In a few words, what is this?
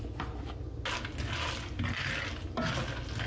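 peanuts in pan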